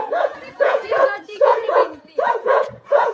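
Dogs barking loudly and repeatedly, in quick runs of two or three barks.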